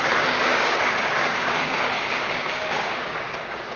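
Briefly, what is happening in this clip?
Applause and clapping from the rink's audience, fading away gradually.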